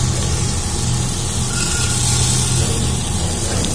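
Onion, tomato and spice masala sizzling steadily in oil in a pressure cooker, frying down to the stage where the oil separates at the edges.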